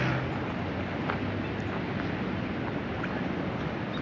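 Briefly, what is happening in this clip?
Outdoor ambience with a steady hiss of traffic or wind.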